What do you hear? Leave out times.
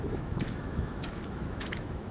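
Footsteps on a rocky, pebbly foreshore.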